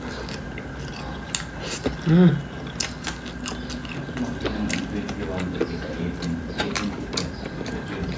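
Close-up mouth sounds of a person eating chicken curry and rice: soft wet chewing with scattered sharp clicks and lip smacks. About two and a half seconds in there is a short hummed "mm".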